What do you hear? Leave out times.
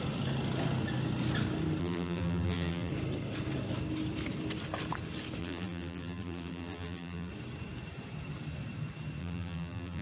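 Steady background drone with a thin, steady high whine over it, and a few faint clicks and rustles.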